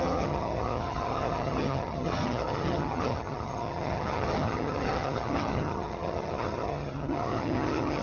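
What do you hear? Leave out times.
Yamaha YZ250 two-stroke dirt bike engine revving up and down continuously as the rider works the throttle along a woods trail, heard from the rider's own bike with wind noise.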